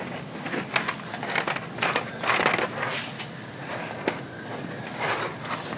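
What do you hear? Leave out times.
Small dog in a plastic cone collar working at a chew stick on a blanket: irregular rustling, crinkling and sharp clicks from the cone.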